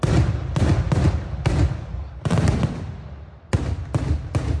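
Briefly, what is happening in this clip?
Daylight aerial fireworks.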